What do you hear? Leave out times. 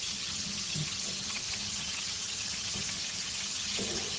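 Butter and oil sizzling steadily in a hot wok.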